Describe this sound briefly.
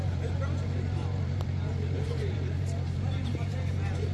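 Scattered voices of kabaddi players and spectators over a steady low hum, with a few short sharp knocks or claps.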